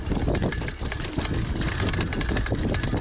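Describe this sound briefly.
Hardtail mountain bike riding down a rough dirt and gravel trail: tyres rolling over the ground while the chain and loose parts give a constant run of small rattles and knocks over the bumps, with wind buffeting the microphone throughout.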